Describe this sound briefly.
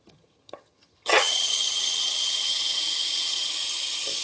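Power drill-driver with a Phillips bit backing a screw out of a wooden pallet block. A few light handling clicks.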